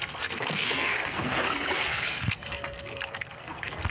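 Sea water splashing and rushing against the hull and bamboo outriggers of a small outrigger fishing boat, a continuous noisy wash that swells and fades.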